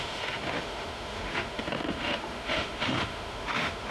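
Heavy vinyl billboard sheeting being cut by hand, a run of short, irregular cutting strokes that get louder and closer together in the second half.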